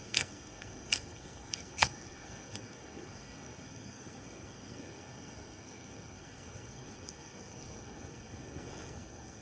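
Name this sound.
ferro rod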